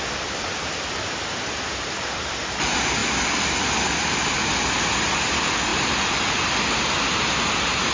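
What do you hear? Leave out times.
Steady rush of water falling at the Giessbach Falls, in three takes joined by abrupt cuts. The first and last takes are loud.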